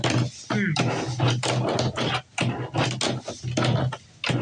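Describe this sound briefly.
Tech Deck fingerboard clacking on a tabletop.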